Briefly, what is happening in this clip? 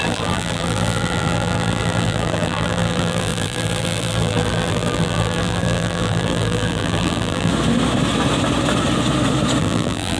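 Hitachi hydraulic crawler excavator's diesel engine running steadily under load while the machine clears brush.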